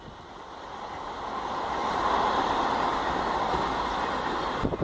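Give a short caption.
Electric-locomotive-hauled express train passing close by at speed.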